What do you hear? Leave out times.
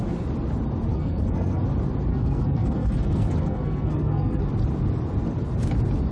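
Cabin sound of a Subaru WRX STI (VAB) being driven on the road: a steady low rumble of its turbocharged flat-four engine and road noise.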